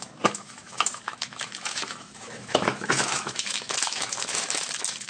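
Hands opening a plastic button-shaped blind-pack container with a few sharp plastic clicks, then crinkling the foil wrapper from inside it, with steady crackling from about halfway in.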